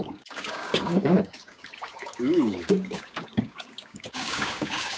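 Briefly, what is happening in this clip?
Fuel being transferred with a hand siphon pump into a portable outboard fuel tank.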